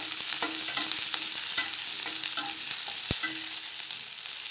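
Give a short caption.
Garlic cloves, shallots and green chillies sizzling in hot mustard oil in a small kadai, stirred with a steel spatula that scrapes and clicks against the pan.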